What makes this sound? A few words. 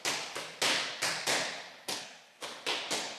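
punches on mitts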